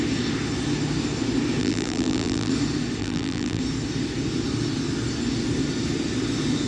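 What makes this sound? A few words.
jet engine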